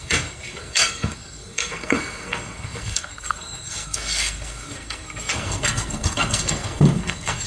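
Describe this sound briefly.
Hand work on a car's front suspension: a few sharp clicks and knocks.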